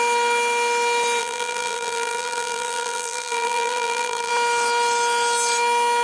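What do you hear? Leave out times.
Woodworking jointer running with a steady hum.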